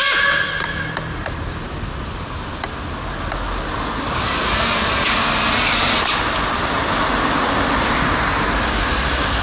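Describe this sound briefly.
Steady low outdoor background rumble, like distant traffic.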